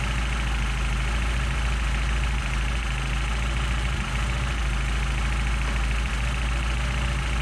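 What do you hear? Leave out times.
Mercedes-Benz 190SL four-cylinder engine idling steadily at about 700 rpm on its twin Solex carburetors, with the idle just set.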